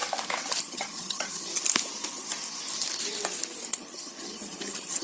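Plastic weaving wire rustling, scraping and clicking as hands pull strands through and tie a knot, with one sharper click about two seconds in.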